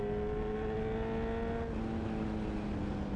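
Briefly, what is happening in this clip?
Kawasaki Ninja 1000's inline-four engine running under way.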